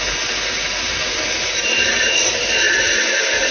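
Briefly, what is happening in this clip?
Bench-grinder belt sander running steadily while a steel hatchet head is pressed against the abrasive belt, grinding the rusted surface down to bright metal; the rasping hiss of steel on the belt comes and goes with each pass. It opens with a short falling whine that cuts off.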